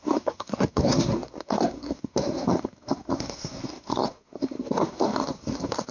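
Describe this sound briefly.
A cardboard shipping box being cut and torn open, and the packing material inside rustled and crumpled in irregular bursts.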